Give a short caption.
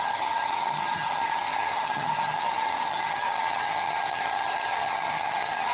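Handheld hair dryer running steadily, with a thin steady whine over the rush of air.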